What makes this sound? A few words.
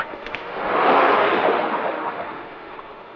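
river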